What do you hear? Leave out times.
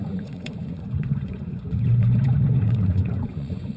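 Underwater sound of scuba regulator breathing.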